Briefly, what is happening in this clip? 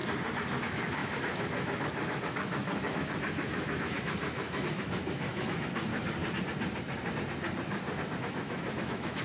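Steam-hauled passenger train running, heard from inside a carriage as it comes out of a tunnel and passes through a station: a steady rumble and rail noise.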